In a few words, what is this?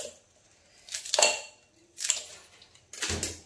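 scissors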